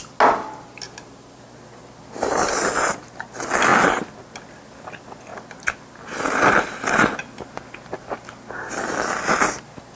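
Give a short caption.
A person eating instant stir-fried noodles: four long, noisy slurps of noodles with quieter chewing between them.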